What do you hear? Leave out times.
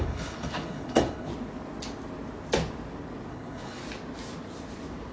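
A few light knocks and clicks from art materials being handled during wall painting, about four in all.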